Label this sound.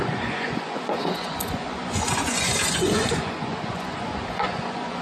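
glass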